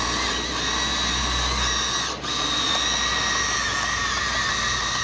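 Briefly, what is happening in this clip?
Huina 1593 RC excavator's small electric motors whining as the model drives, swings its cab and moves its boom and arm; the high, steady whine cuts out briefly several times between movements, with a low rumble underneath at times.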